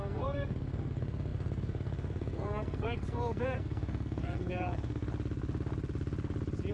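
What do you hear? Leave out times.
Rustling of winter riding gear being pulled on, with scattered clicks.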